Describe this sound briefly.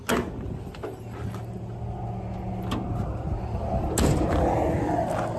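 Utility-body compartment doors on a pickup's service bed being swung and shut.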